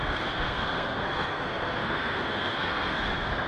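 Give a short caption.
Steady, loud rushing of whitewater rapids around a kayak running them, the churning river water right at the boat.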